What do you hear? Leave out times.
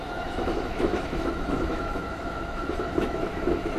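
Running noise inside a JR E235 series 1000 electric train car at speed: a continuous rumble of wheels on the rails.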